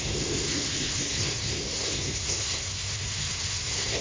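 Potato-and-pea samosa filling sizzling in hot oil in a metal kadai over a high flame as a spatula stirs it: a steady hiss, with a steady low hum underneath.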